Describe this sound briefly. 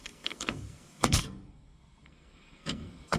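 Pneumatic coil nailer firing nails into a wooden trim board: three sharp shots.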